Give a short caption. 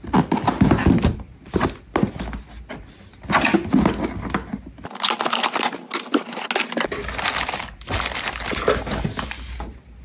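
Unboxing packaging being handled: plastic wrap crinkling and rustling around a plastic part and cardboard box flaps being worked, with sharp clicks and a few knocks, in irregular bursts.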